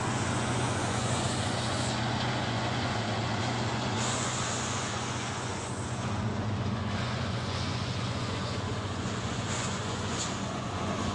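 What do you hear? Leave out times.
Tractor-powered maize thresher running under load.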